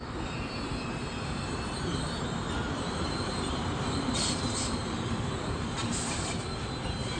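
FS E.444 electric locomotive rolling past on the station track: a steady rumble of wheels on rail, with two brief high-pitched bursts, about four and six seconds in.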